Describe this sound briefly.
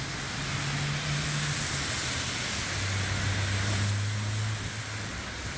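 Heavy rain pouring steadily.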